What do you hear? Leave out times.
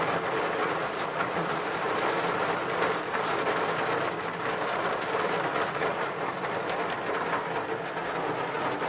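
Steady rain falling on the roof and windows of a Citroën C15 van, heard from inside the cab.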